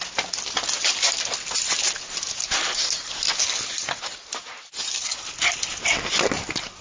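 Scattered clicks and rustles of movement and camera handling, then a loud rustle of clothing close to the microphone near the end.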